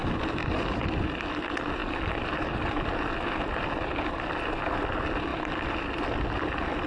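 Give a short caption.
Mountain bike rolling along a gravel trail.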